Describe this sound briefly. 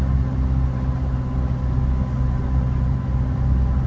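Steady low rumble of a car's engine and running gear, heard from inside the cabin as it drives slowly along a flooded road.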